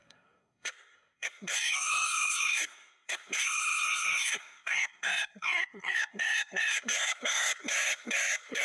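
Open-reed predator call (Knight & Hale Rogue Warrior) blown as a coyote howl: two long howls that rise and fall, then a quick run of over a dozen short yips that step down in pitch.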